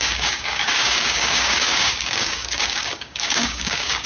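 Unboxing packaging being handled, crinkling and rustling in irregular crackles.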